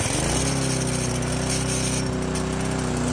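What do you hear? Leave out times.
Petrol lawn mower engine started with a battery-powered electric starter.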